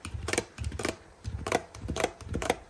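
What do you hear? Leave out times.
Typing on a FEKKER F84T mechanical keyboard, damped with foam and compound, fitted with Ajazz Banana tactile switches: quick runs of keystrokes in bursts with short gaps.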